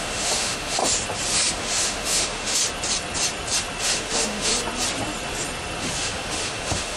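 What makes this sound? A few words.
paintbrush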